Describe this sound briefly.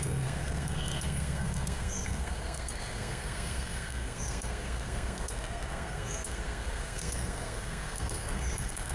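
Irregular sharp clicks of a computer keyboard and mouse as points are dropped one by one along a line, over a steady low hum.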